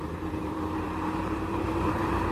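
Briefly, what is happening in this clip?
Deutz-Fahr tractor pulling a McHale round baler through straw, a steady engine-and-machinery drone with a held whining tone, growing slightly louder.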